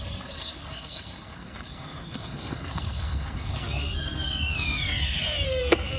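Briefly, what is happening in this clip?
Small birds chirping repeatedly in the park trees over a low steady rumble.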